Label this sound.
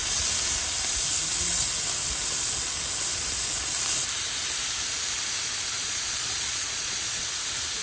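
sizzling meat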